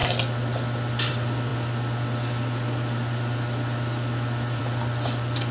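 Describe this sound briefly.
A metal fork clicking and scraping against a bowl a few times as a toddler eats noodles.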